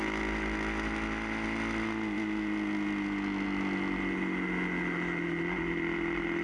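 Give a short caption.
Suzuki DR-Z400 supermoto's single-cylinder four-stroke engine running at steady revs on the move, with wind noise underneath.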